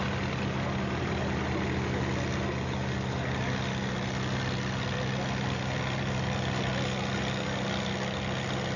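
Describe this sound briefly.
Vintage farm tractor engine pulling a weight-transfer sled at a slow, steady pace, running evenly under load.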